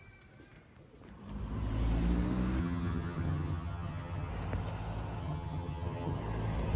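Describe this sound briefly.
Motor vehicles passing close by on the road.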